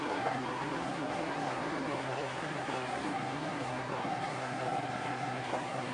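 Vintage double-decker bus under way, heard from inside: a steady engine and drivetrain drone with two constant whining tones and a few small rattles.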